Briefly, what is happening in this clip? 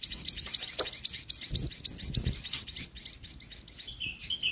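Munia nestlings begging in the nest as a parent feeds them.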